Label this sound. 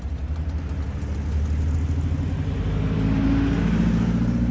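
car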